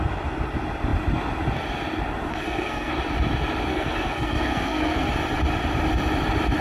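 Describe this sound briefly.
Case IH Quadtrac 540 tracked tractor's diesel engine running under steady load as it pulls a six-furrow plough through the soil. Its steady drone grows louder throughout as the tractor comes closer.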